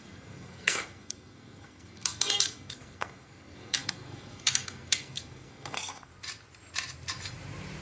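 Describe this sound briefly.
Metal transmission parts and hand tools clinking and clattering as an automatic transmission is taken apart: many separate sharp metallic clinks over a low steady hum.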